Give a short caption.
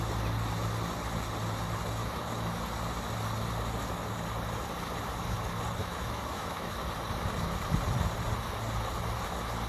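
Floating pond fountain spraying and splashing steadily back into the water, over a steady low mechanical hum.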